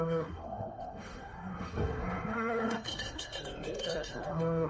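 Cattle mooing: three long, drawn-out moos, one after another.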